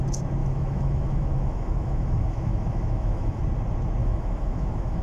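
Steady cabin noise of a 2012 Chevrolet Tahoe cruising at highway speed, engine near 2000 rpm: a low rumble of engine and road. A low steady hum over it drops away a little over a second in.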